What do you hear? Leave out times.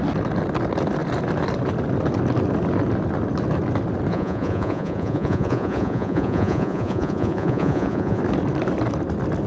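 American Tourister hard-shell suitcase's wheels rolling over rough pavement, a steady gritty rumble with many small rattling ticks.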